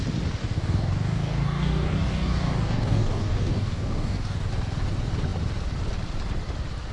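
Motorcycle engine running steadily at low speed while riding, its low note swelling briefly between about one and three seconds in, with a steady hiss of wind and road noise over it.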